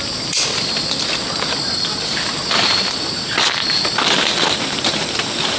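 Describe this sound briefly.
Insects droning in thin, steady high tones, with scattered clicks and leaf rustles as the fruit and branches are handled.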